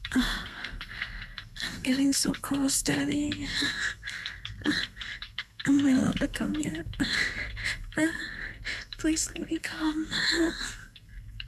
Speech > Solo speech
Please Let Me Cum!
Please let me cum Daddy!
Naughty, Sub